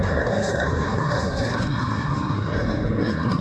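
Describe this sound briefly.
F-22 Raptor fighter jet's twin turbofan engines roaring as it flies low past and pulls into a steep climb.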